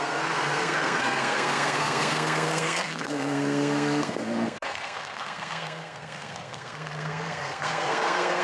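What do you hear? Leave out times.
Rally car engines at full throttle on a gravel stage, revving and shifting gear as they approach.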